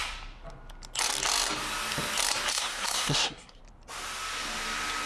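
Handheld power tool running in two spells of about two seconds each, a short gap between them, while a part is being taken off.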